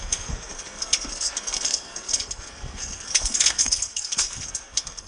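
Scrambling over loose boulders: irregular clicks and knocks of boots, hands and gear on rock, with a low rumble of wind buffeting the microphone.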